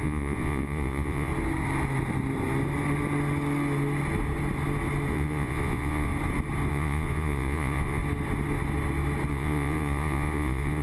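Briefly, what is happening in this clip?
Quadcopter's electric motors and propellers buzzing, heard close from the onboard camera. The pitch dips and rises a few times as the throttle changes.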